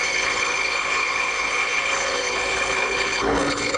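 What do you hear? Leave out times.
Bench grinder running with the top of a car's suspension strut held against its wheel, grinding a metal ring down flush with the strut casing.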